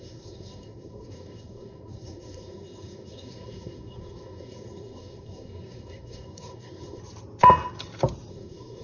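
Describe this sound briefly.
Hands rubbing oil over a cast iron skillet: faint rubbing.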